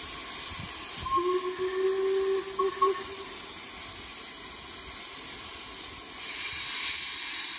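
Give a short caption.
LMS Black 5 4-6-0 steam locomotive starting away.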